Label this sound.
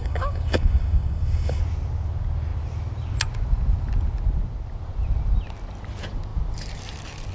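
fishing tackle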